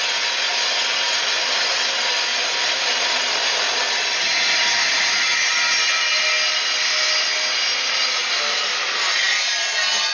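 Evolution steel-cutting miter saw cutting through rusty rectangular steel tube, a steady, loud grinding cut with a ringing whine. In the last two seconds the blade's pitch falls as it spins down after the cut is finished.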